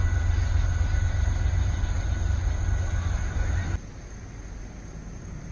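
Low rumble of a freight train receding down the line. It cuts off abruptly about three and a half seconds in and leaves a faint, steady background hiss.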